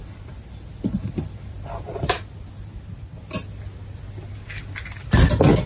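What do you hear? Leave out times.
Soldering work on a copper coax loop: scattered light clicks and taps as a soldering iron and wire are worked against the joint on a wooden bench.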